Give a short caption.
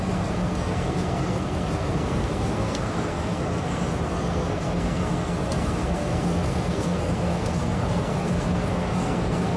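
A moving car's engine and tyre noise heard inside the cabin: a steady low rumble with a constant hum.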